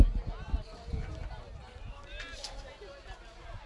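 A soccer goal kick: a single sharp thud of boot on ball just after the start, followed by a lighter knock, over faint voices from players and spectators.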